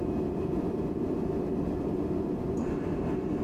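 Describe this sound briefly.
Seoul Metro 4000-series subway train with GEC Alsthom GTO traction equipment running, heard from inside the car: a steady, dense rumble of wheels and running gear.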